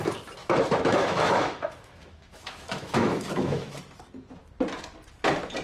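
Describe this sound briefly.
Wooden furniture and household objects being banged, shoved and knocked over as a bedroom is ransacked.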